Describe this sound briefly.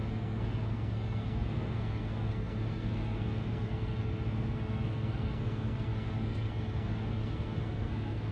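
Car cruising at steady highway speed, heard from inside the cabin: a constant low engine and road hum over tyre noise, unchanging throughout.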